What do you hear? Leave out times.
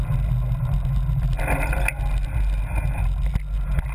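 Wind buffeting and ride rumble on a mountain-bike camera's microphone as the bike rolls down a dirt trail, with small rattles from the rough ground.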